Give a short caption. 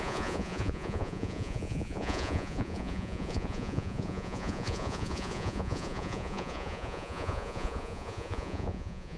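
Wind buffeting the microphone of a camera on a mountain bike riding down a dirt trail. Under it are the tyres running over dirt and short rattles and knocks from the bike over bumps.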